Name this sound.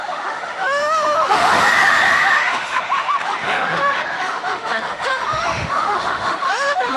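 laughter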